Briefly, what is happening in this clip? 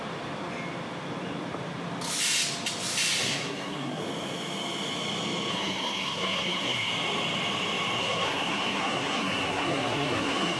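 Class 345 electric multiple unit pulling away from a station platform.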